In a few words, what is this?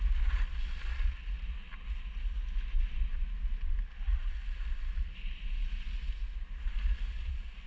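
skis on snow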